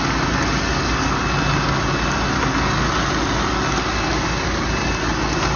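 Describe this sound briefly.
Two robot vacuums, a Lubluelu and an iRobot Roomba 690, running together: a steady whir of their suction motors and brushes.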